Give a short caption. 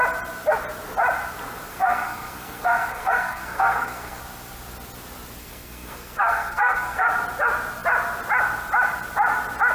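Hunting dogs barking in two runs of quick, sharp barks.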